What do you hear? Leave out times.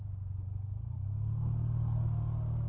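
BMW Airhead air-cooled flat-twin motorcycle engine running at low speed in stop-and-go traffic.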